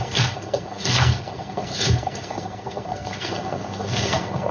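Fresh spinach leaves being handled: a handful of soft, irregular rustles and light taps, spaced about a second apart.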